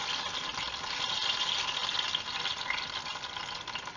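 Hot oil in an electric deep fryer sizzling around tempura-battered banana fritters as the basket drains, a steady hiss that slowly dies down toward the end.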